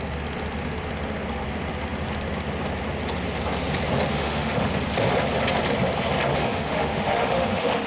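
Diesel engines of a dump truck and a Shantui crawler bulldozer running at a steady drone, with loud metallic clanking and rattling coming in about five seconds in and carrying on unevenly as the truck's bed starts to tip its load of rocks.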